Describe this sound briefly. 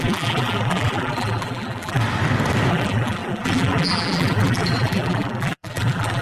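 Many volleyballs bouncing off a wooden gym floor and being struck by players' arms and heads, a scatter of irregular thuds overlapping one another.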